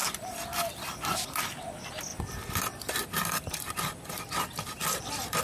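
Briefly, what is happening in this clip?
A katla fish being scaled and cut on a bonti, a curved fixed blade.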